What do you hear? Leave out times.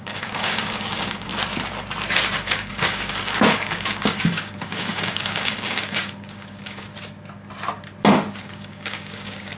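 Baking paper crinkling and rustling as it is folded and pressed around a metal loaf tin.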